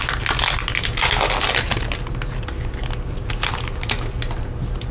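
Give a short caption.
Foil wrapper of a trading-card pack crinkling and tearing as gloved hands open it.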